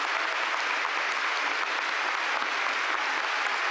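Sustained applause from a concert audience, steady and dense.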